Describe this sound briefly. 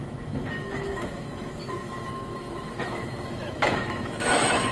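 Manx Electric Railway tram set rolling slowly past over street track, wheels clicking over rail joints and points with a thin wheel squeal.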